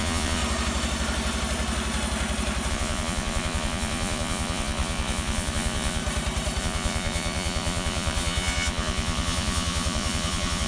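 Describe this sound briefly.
Large sawmill band saw running steadily while a teak log is fed through it and ripped lengthwise into a board.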